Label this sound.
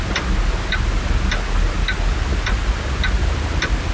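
clock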